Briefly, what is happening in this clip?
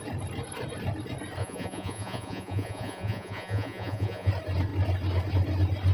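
Metal lathe running, with a cutting tool turning down a steel shaft: a steady machine hum under a continuous rattly cutting noise.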